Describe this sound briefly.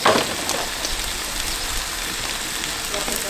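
Two sirloin steaks sizzling as they sear in a hot frying pan on a bed of sea salt flakes.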